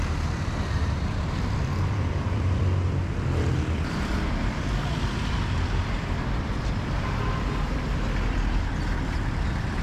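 Steady road traffic noise: a low rumble of cars and trucks on a highway.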